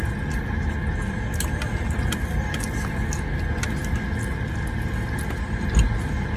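Steady low rumble of a car idling, heard from inside the cabin, with scattered small clicks and smacks of people chewing food. One thump stands out about five and a half seconds in.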